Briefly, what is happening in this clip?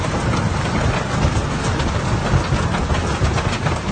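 Hailstorm in full force: a dense, steady clatter of many hailstones striking the ground, with countless sharp knocks over a constant hiss of falling ice and rain.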